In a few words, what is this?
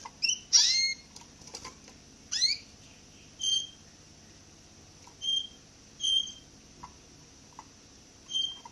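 finch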